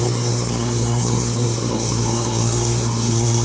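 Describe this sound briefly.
Mahindra 475 DI tractor's diesel engine running as it wades through a shallow river, with water churning around the wheels, growing louder as it approaches.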